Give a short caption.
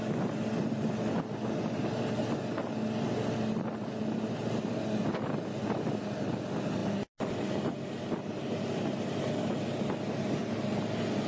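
ATV engine running steadily while riding, with wind rushing over the microphone.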